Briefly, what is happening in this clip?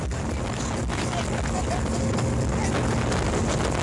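Motorboat running fast on its Evinrude 175 outboard: a steady engine hum under the rush of spray and wind buffeting the microphone.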